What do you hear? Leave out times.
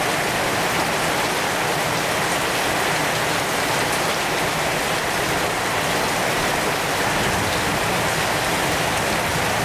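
Heavy rain falling steadily on the leaves of a pomegranate tree: an even, dense patter of drops on foliage.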